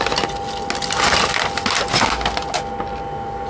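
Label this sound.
potato chips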